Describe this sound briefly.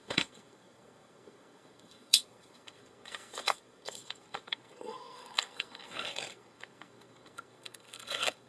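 A mechanical pencil's blister package being pried open.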